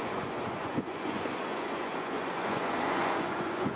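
Kashima Rinkai Railway 6000-series single-car diesel railcar pulling away, its engine and wheels on the rails receding, with a slight swell about three seconds in.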